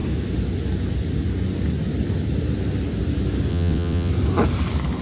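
Hot tub jets running: a steady low rumble of churning, bubbling water, with a brief faint sound near the end.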